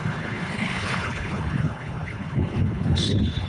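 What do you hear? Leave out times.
Steady road traffic noise.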